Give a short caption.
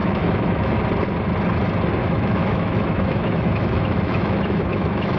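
The Kubota 400 cc two-cylinder diesel of an Aixam Mega Multitruck van runs steadily under way, heard loud inside the small cab. A faint regular ticking runs over it.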